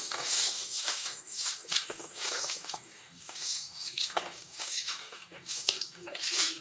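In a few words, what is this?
footsteps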